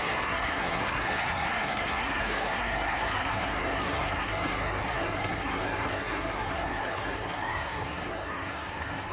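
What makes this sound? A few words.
truck engine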